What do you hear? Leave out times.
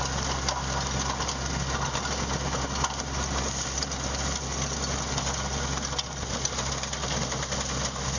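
Kubota B2420 compact tractor's three-cylinder diesel engine running steadily under load while its PTO-driven rotary tiller churns hard, dry soil and chops dry coconut fronds, a continuous dense rushing clatter over the engine's hum.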